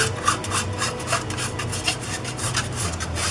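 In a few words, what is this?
cloth rubbing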